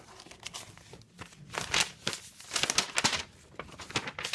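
A thin plastic bag crinkling and rustling as a hand rummages inside it, in irregular crackles that are busiest and loudest about one to three seconds in.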